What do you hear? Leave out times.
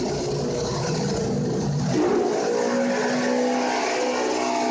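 Turbo Hybrid hard-surface spinner tool running over tile floor.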